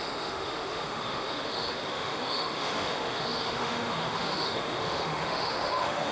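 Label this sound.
crickets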